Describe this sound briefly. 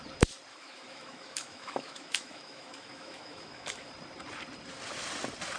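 Wet squishing of hands mixing raw chicken wings with crushed red chili in a pan, broken by scattered sharp clicks.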